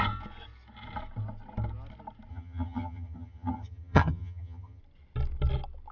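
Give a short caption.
Handling noise on an action camera mounted on scuba gear: a run of sharp knocks and rubbing as the diving equipment is moved.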